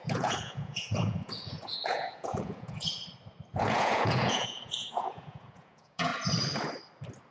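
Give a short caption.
Squash court sounds: sudden thuds of ball and racket strikes off the walls, and short high squeaks of shoes on the wooden court floor.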